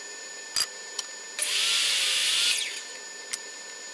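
JET miter saw cutting curly maple to length: two loud bursts of the blade spinning up and cutting through the board, about a second each, one in the middle and one starting near the end. A few sharp clicks and knocks of handling fall between them.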